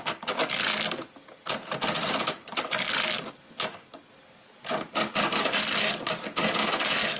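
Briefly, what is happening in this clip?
Mercedes-Euklid Model 29 mechanical calculator's proportional-lever mechanism clattering as it is cycled through subtraction, its toothed racks and gears moving.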